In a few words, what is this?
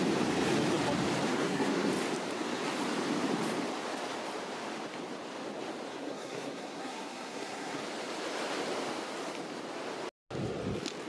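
ocean waves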